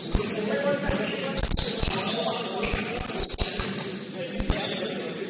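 Basketball game on a gym court: sneakers squeaking on the hardwood, with irregular low thuds of the ball bouncing and feet landing.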